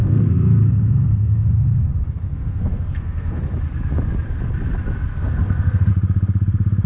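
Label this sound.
motorcycle engine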